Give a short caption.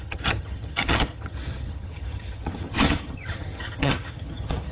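A door being unlocked and opened with keys: several separate clicks and knocks.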